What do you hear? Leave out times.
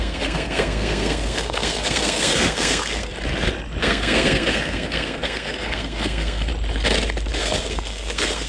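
Plastic bags crinkling and rustling as hands handle them, an irregular crackle of small rustles with a few louder crumples.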